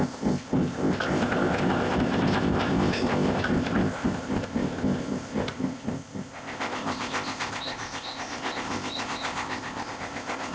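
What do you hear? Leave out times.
Steam locomotive running.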